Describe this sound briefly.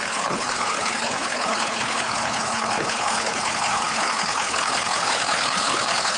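A vehicle engine idling with a steady low hum under a constant hiss.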